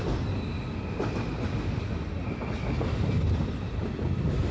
binaural recording made while riding the train from Venice to Udine.
Italy, 20 September 2009